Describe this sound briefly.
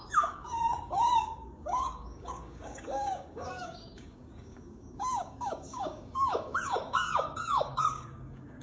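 Puppy whining and whimpering in bouts of short, high, wavering cries.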